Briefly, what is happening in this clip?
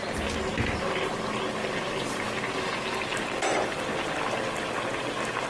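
A pot of aviyal, vegetables in a ground coconut and curd mixture, bubbling steadily on a gas stove as it comes to the boil.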